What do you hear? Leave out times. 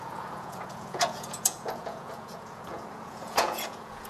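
Folding metal entry steps of a fifth-wheel trailer being folded up and stowed into the doorway: a series of separate clanks and knocks.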